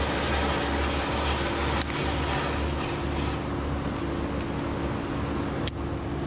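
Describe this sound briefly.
An engine running steadily at constant speed, a low drone with a hum, with a few light metal clicks from the climbing and rigging hardware now and then.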